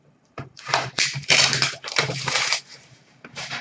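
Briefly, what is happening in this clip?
2019-20 Upper Deck Artifacts hockey card pack wrappers being torn open and crinkled, in several separate bursts of rustling.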